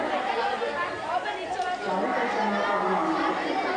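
Chatter of a crowd of schoolchildren talking at once, many overlapping voices with no single speaker standing out.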